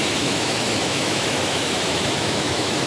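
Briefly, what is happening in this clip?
Steady rushing of water from small waterfalls cascading over rocks into a pool.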